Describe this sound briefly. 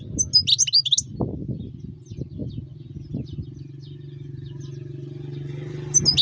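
European goldfinch singing: short phrases of high twittering notes, the last ending in a fast buzzy trill.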